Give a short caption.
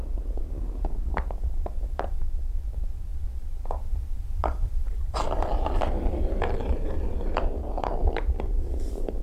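Big wooden balls rolling along a wooden marble-run track: a steady low rumble with frequent sharp knocks as they cross the joints between track pieces and strike each other.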